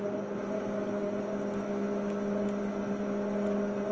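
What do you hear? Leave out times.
A steady electrical hum with a constant low tone and its overtones, with a few faint ticks scattered through it.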